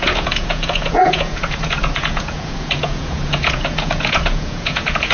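Typing on a computer keyboard: a quick, irregular run of key clicks as a line of text is typed.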